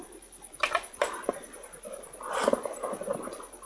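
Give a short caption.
Hands working inside a clear plastic enclosure: scattered sharp taps and knocks against the plastic.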